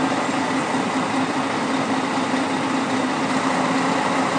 Hess. Landtag, Wiesbaden
Vor dem Eingang